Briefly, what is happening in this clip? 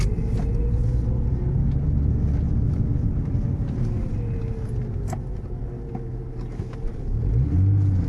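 Porsche 996 Carrera 4S's 3.6-litre flat-six engine running under way, with road noise.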